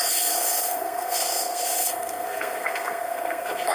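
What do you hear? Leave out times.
A person's breathing: a few soft exhales.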